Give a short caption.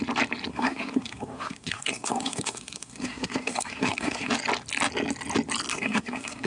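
Close-miked slurping and chewing of spicy Jin Ramen instant noodles: wet, sticky mouth sounds with many short sharp smacks.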